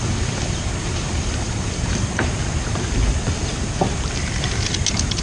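Steady low rumble of wind on the microphone over open lake water, with a few faint scattered clicks.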